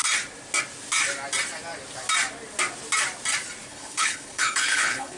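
Metal spatula scraping and striking a wok about twice a second as noodles and egg are stir-fried, over a steady sizzle of frying.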